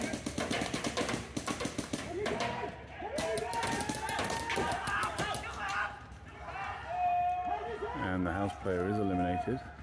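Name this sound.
paintball marker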